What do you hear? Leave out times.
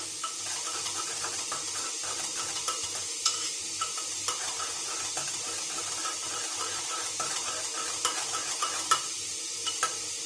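Stainless-steel wire balloon whisk beating thick curd in a glass bowl.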